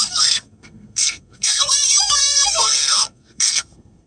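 French bulldog crying from inside a soft pet carrier: a few short high-pitched cries and one long, wavering cry in the middle. It is protesting being shut in the carrier for the car ride.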